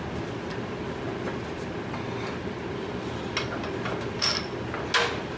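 Sheet-metal panel being taken out of a bead roller: a couple of light metallic clinks, then one sharp clank about five seconds in, over a steady low hum.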